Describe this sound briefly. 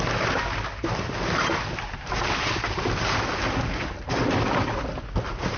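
Gloved hands rummaging through dumpster trash of crumpled kraft packing paper, cardboard and loose wire: continuous crinkling and rustling with scattered knocks and clatters.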